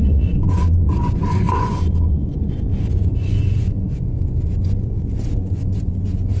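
Spatula scraping the inside of a nonstick kadai, then faint scattered crackles of mustard seeds spluttering as they heat in oil, over a low steady hum.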